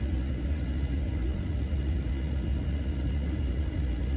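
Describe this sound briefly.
Airplane taking off.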